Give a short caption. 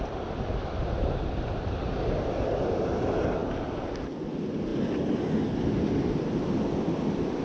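Steady wind buffeting the microphone, mixed with surf washing up the beach.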